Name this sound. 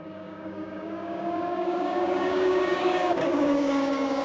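race car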